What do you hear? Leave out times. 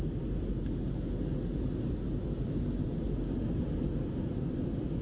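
Steady, unbroken low rumble of engine and air noise inside an airliner cabin.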